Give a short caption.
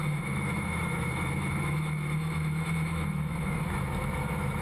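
Off-road vehicle's engine running hard while driving over sand dunes, its pitch rising and falling with the throttle and gear changes.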